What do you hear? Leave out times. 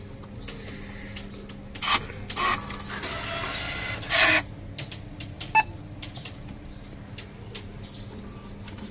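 Ticket vending machine taking banknotes and working through a sale: its note reader and mechanism whirr and click over a steady low hum.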